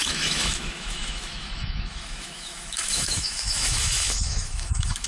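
Outdoor ambience with a low, uneven rumble and a few light clicks and rustles. An insect starts buzzing at the very end.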